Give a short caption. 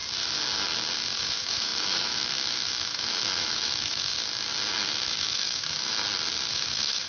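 A Lincoln Electric Power MIG 211 MIG welder's arc crackling steadily while laying an overhead fillet weld.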